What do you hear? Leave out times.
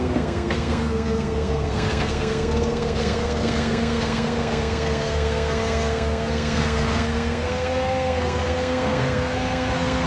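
ASV RT-120 Forestry track loader running a Fecon mulching head, its diesel engine and spinning mulcher drum under steady load as it grinds through brush and saplings. A steady pitched tone wavers slightly over the running machine, with scattered sharp cracks as wood is chewed up.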